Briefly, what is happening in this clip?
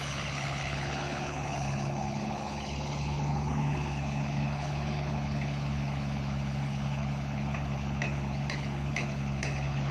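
Doosan DX55 mini excavator's four-cylinder Yanmar 4TNV diesel running steadily under working load as it digs and moves soil, with occasional sharp knocks scattered over the engine sound.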